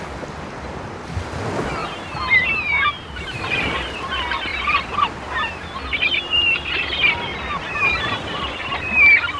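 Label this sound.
waves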